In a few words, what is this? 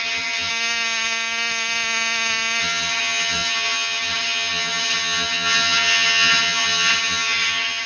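model airplane engine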